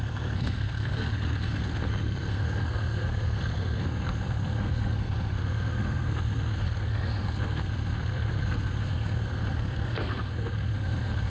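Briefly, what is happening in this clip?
Small fishing boat's engine running with a low hum, while birds chirp over a steady high-pitched drone.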